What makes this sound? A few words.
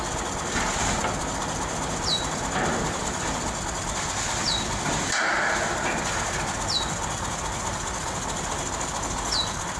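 bird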